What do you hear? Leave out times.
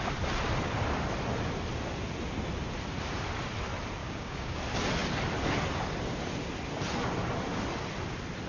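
Storm at sea: a steady loud rush of wind and surf.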